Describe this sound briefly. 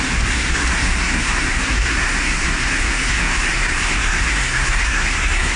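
Fountain jets splashing and pattering into a water basin, a steady hiss of falling water with a low rumble underneath.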